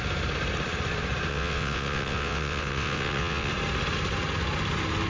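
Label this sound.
boat engine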